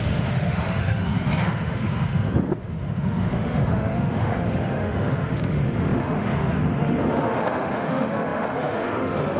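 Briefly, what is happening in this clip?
Avro Vulcan XH558's four Rolls-Royce Olympus turbojets on a low display pass.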